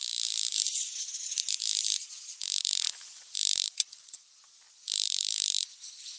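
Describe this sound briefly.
Trowel scraping and clicking in sand-and-cement mortar as a concrete block is bedded: short gritty scrapes and sharp clinks.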